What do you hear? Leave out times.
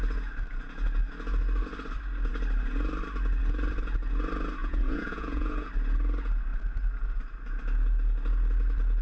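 Dirt bike engine heard from a helmet-mounted camera while riding over a rocky creek-bed trail, the engine note rising and falling with the throttle.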